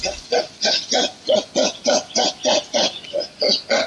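Male chimpanzee pant-grunting: a rapid run of short grunts, about three a second, starting about half a second in. The call signals submission and making contact, given here by a male joining a group in the hope that others will share food with him.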